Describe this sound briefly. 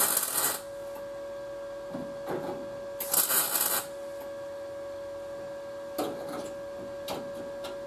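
ARCCAPTAIN MIG200 MIG welder laying short stitch welds along the seam of a sheet-metal quarter-panel patch.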